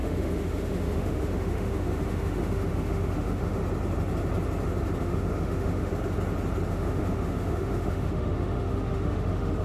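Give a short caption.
Alsthom diesel-electric locomotive No. 4121 idling: a steady, loud, low engine rumble with no change in speed.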